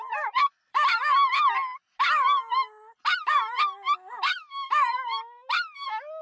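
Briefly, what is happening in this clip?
Small chihuahua–pinscher mix dog howling over and over in wavering, high-pitched howls with short breaks between them, the pitch sliding up and down.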